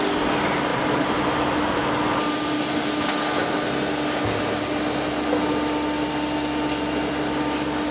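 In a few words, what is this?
CNC router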